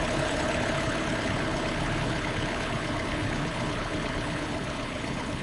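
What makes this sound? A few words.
RC car motor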